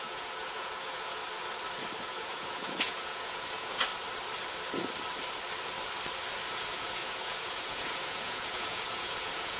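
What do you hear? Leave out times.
Carrot strips sizzling in seasoning sauce in a hot frying pan, the sizzle growing slowly louder, with a few sharp clicks as tongs turn the carrots against the pan.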